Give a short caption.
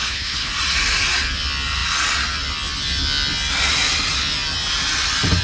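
Electric pet clippers running faintly as they shave a golden retriever's coat.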